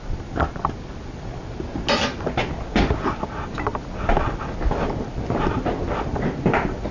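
Scattered light clicks and rustles of handling as a roll of electrical tape is picked up and carried, over a steady faint hiss.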